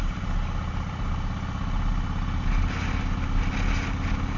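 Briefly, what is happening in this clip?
Cruiser motorcycle engine running steadily at road speed, heard from the rider's seat.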